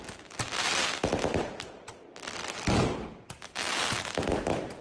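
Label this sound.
fireworks battery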